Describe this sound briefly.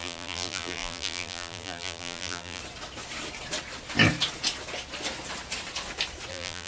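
Pigs eating eagerly at a feed trough: many small, quick chewing and smacking clicks.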